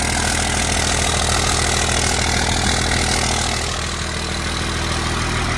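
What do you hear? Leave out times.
1999 Dodge Ram's Cummins 5.9-litre inline-six turbo-diesel idling steadily, cold-started in sub-zero weather after warming on the block heater.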